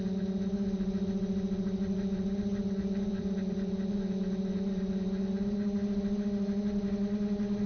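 REPTILE500-V3 quadcopter's electric motors and propellers in flight, a loud, steady buzzing hum with a slight pulsing beat, picked up close by the camera mounted on the copter.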